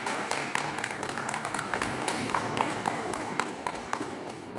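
A small crowd of spectators clapping after a point in a squash match: scattered, irregular hand claps that thin out and fade away.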